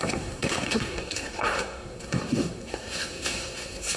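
Door lever handle and latch clicking as a steel entry door is opened, followed by a few scattered light knocks and footsteps.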